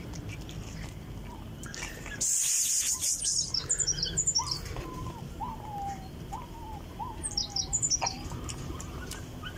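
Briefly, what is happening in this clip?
Small birds chirping and singing, with two bursts of fast, high trilling.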